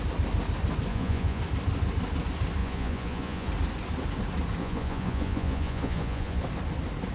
Ecluse de Marchienne, Charleroi, België - Ecluse de Marchienne
Boat passing through the canal lock, geese protesting loudly
Charleroi, Belgium